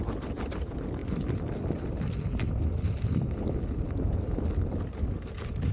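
Wind rumbling on the microphone while riding a Veteran Sherman electric unicycle over a rocky trail, with quick irregular clicks and knocks from the tyre and gear clattering over stones and bumps.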